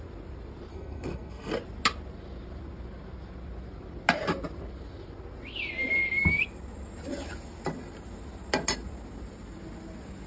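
Aluminium cookware and a steel spatula knocking and clinking a handful of times as pots and lid are handled on a gas stove, with a short high squeal about five and a half seconds in.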